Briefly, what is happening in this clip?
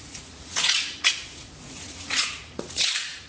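Steel margin trowel working wet cement patching mix into a pit in a concrete floor.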